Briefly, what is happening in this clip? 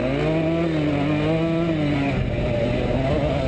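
Motocross dirt bike engine heard from on board, revving up and dropping back again and again as the rider accelerates, shifts and backs off over the track.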